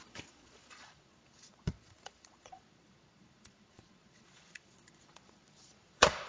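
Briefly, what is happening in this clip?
Axe chopping firewood on a chopping block.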